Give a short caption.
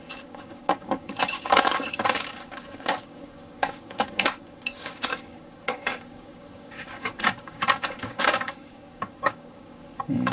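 Small glass jars of hobby paint and other items being moved about on a workbench. Many short, light clinks and knocks come at irregular moments.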